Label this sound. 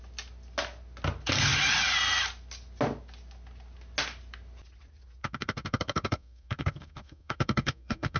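impact driver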